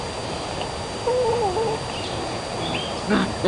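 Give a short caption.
Puppies faintly whining and yipping as they play, in a handful of short calls that bend in pitch.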